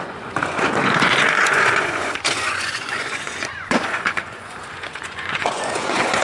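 Skateboard wheels rolling on concrete, with several sharp clacks of the board. The loudest clack, about three and a half seconds in, comes as the board hits the concrete ledge.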